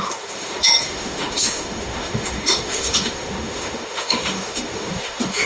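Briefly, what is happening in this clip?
Chopsticks and a ceramic soup spoon clinking and scraping against a ceramic bowl while stirring and lifting noodles in soup.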